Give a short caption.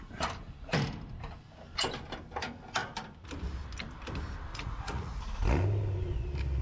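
Metal clicks and clanks of ratchet straps being released on a car trailer.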